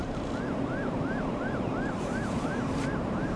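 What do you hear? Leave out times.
Emergency vehicle sirens.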